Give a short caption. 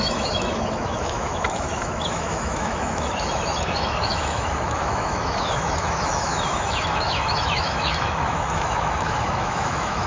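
Outdoor trail ambience: a steady low rumble of road traffic.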